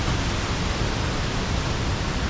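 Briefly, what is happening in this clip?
Pacific Ocean surf breaking along the shore, heard as a steady, even rush with no single wave crash standing out.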